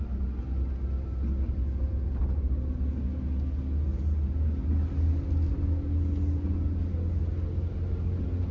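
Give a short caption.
Mercedes-Benz OH 1626 bus running on the road.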